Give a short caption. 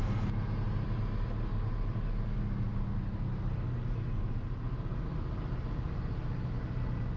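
Hino 500 truck's diesel engine running steadily under way, heard from inside the cab as a low drone with road and tyre noise.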